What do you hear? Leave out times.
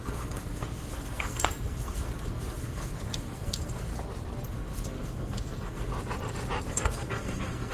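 Chesapeake Bay Retrievers panting close to the microphone, with scattered clicks and scuffles as they play.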